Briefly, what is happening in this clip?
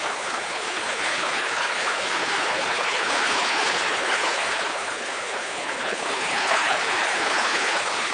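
Sea water rushing and splashing along a moving boat's hull and wake, a steady hiss that swells and eases at times.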